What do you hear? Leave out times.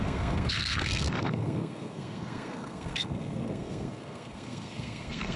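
A motor vehicle driving along a road, with a steady engine and road rumble and wind buffeting the microphone.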